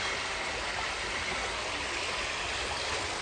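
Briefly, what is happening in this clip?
Small garden waterfall, water running and splashing steadily down a mossy rock bank.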